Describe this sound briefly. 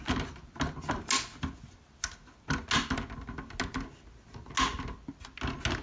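Irregular plastic clicks and knocks from a laptop's casing and power plug being handled.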